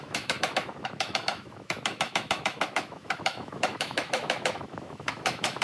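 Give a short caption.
Quick runs of sharp knocks from a wooden block tapped against the corner of a pine window frame, closing up its joints.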